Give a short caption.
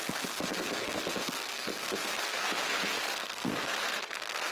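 239-shot compound fireworks cake firing: one burst that dies away, a short lull.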